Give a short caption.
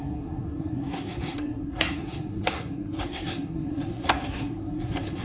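A small kitchen knife cutting tomatoes on a plastic cutting board, giving irregular sharp taps of the blade against the board with soft rubbing between them.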